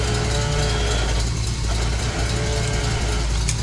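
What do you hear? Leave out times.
Off-road vehicle's engine idling steadily.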